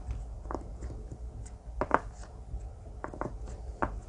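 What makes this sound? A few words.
pop-it fidget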